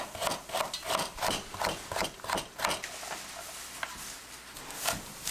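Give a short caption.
Preparing vegetable tempura ingredients by hand.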